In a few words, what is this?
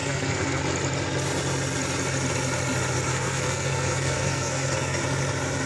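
tractor engine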